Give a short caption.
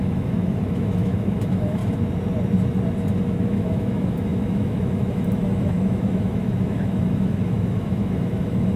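Steady cabin noise of an airliner in flight, heard from inside the passenger cabin: an even rush of engines and airflow with a low hum.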